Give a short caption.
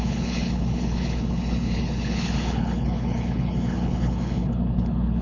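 Airbrush spraying paint with a steady hiss over the constant hum of a spray booth's exhaust fan.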